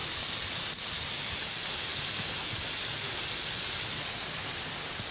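Waterfall pouring down a rock face into a stone basin: a steady, loud rush of falling water.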